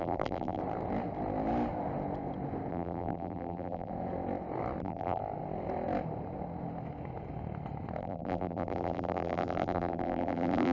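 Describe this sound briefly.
Motocross bike engine revving up and down through the gears while the bike is ridden hard on a dirt track, heard loud and close from a camera mounted on the bike. Short clattering knocks come through here and there.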